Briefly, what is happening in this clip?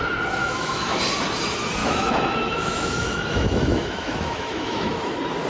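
A New York City subway train pulls into the station.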